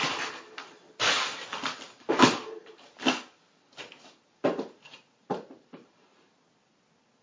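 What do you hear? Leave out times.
Plastic toy cars and trucks being kicked and stepped on by high-heeled shoes.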